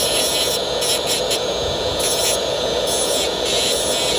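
Dental lab handpiece spinning a thin cutting disc against a porcelain bridge, grinding between the teeth. It gives a steady whirring hiss whose upper edge flickers as the disc touches and leaves the porcelain.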